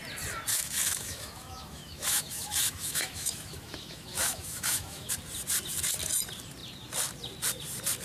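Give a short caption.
Machete strokes chopping and shaving the husk off a young green coconut on a wooden chopping stump: many sharp, irregular cuts and knocks.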